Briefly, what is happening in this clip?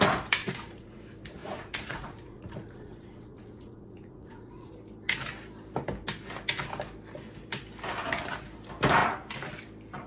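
Hands tossing and rubbing raw seasoned chicken pieces in a bowl: irregular wet squishing and slapping with short knocks, over a steady low hum.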